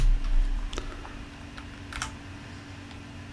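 Computer keyboard keystrokes: a few key presses near the start, the loudest about a third of half a second in, then two fainter single clicks and one more at the end. A faint steady hum runs underneath.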